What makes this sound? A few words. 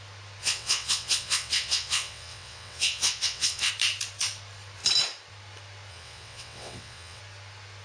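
hammer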